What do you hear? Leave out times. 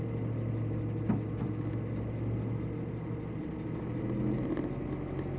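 Ford Fiesta R2T rally car's turbocharged 1.0-litre three-cylinder engine idling steadily, heard from inside the cabin.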